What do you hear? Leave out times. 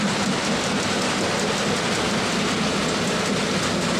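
Model freight train rolling past on the layout's track: a steady rushing hiss of many small metal wheels running on the rails.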